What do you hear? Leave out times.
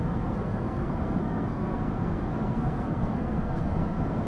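Steady low rush of jet engines and airflow heard inside an Airbus A380's passenger cabin in flight.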